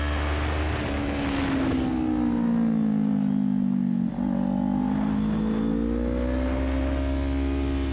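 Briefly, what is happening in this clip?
2020 Kawasaki Ninja 400's parallel-twin engine heard from on board at speed, its pitch rising and falling again and again as the rider accelerates out of each corner and rolls off into the next.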